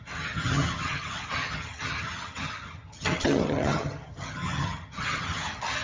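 Rhythmic rasping from a dog at play, about two strokes a second, with one loud knock a little under three and a half seconds in.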